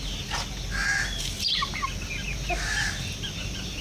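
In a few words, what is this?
chicken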